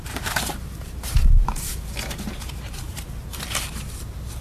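Paper and a plastic sleeve being handled on a tabletop: soft rustles and clicks, with one dull thump about a second in.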